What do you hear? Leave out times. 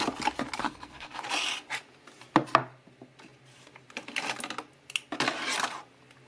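Handling noise from unpacking a laptop battery: a clear plastic packaging tray and cardboard box rustling and clicking in several bursts.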